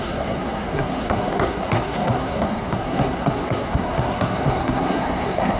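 Light wooden clicks and scrapes from a stick being worked by hand, a run of short irregular ticks about three a second that starts about a second in.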